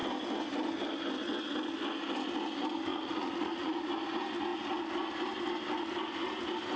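O gauge three-rail model train running past: the metal wheels of the scrap-loaded gondolas rolling on the track, making a steady whirring noise.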